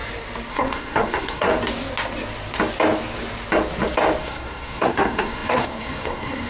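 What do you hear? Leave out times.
White plastic spatula stirring sliced onions, green chillies and curry leaves frying in oil in a nonstick kadai: a steady sizzle with irregular knocks and scrapes of the spatula against the pan.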